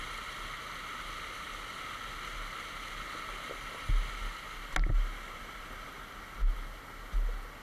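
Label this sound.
stream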